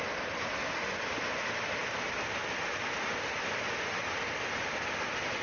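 A small waterfall and rocky stream rushing in a steady, unbroken roar of white water.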